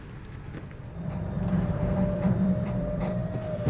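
A vehicle engine running low and steady as the old fire truck is moved across the yard, setting in about a second in with a thin whine above it, and a sharp clunk just before the end.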